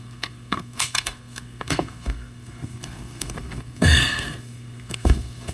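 Scattered clicks and light taps of hands handling a USB charging plug, cable and tablet as the charger is plugged in, with a short rustle about four seconds in.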